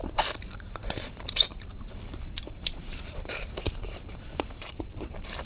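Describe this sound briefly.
Crispy fried spiced duck heads being bitten and chewed close to the microphone: irregular sharp crunches and crackles of the crisp bone and meat, with chewing in between.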